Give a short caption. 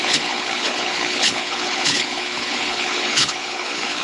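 Irregular scraping and rubbing with sharp clicks.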